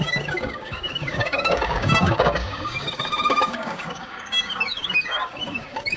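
Violin bowed with extended techniques: a busy, irregular stream of short squeaky high glides and scratchy strokes in free improvisation.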